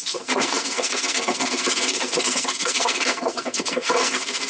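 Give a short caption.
Hand rubbing polish into a carved teak wood panel: scratchy rubbing with scattered small clicks and a few sharper knocks, coming in short stretches broken by brief silent gaps.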